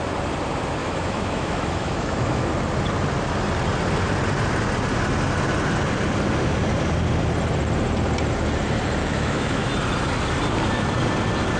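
Slow-moving car traffic: a steady rumble of engines and tyres that grows slightly louder about two seconds in.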